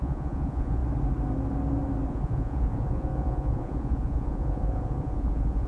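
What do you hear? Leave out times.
Steady road and engine noise from inside a moving car.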